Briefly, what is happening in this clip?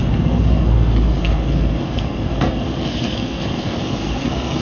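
Steel ladle stirring and scraping onions and green chillies around a black iron wok, in several spells with short clinks against the pan, over a steady hiss of frying and the gas burner.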